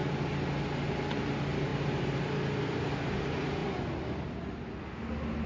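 I-Power SM2000i inverter generator running at a steady speed, an even engine hum; about five seconds in its note changes.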